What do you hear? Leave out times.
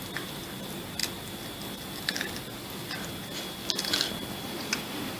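A cat biting and chewing a raw cucumber: soft, irregular crunches and clicks of its teeth on the cucumber.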